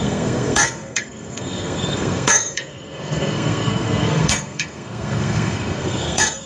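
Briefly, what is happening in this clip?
Blacksmith's forge work.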